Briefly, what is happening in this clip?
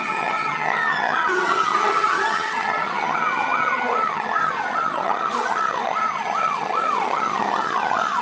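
Several emergency-vehicle sirens sounding at once.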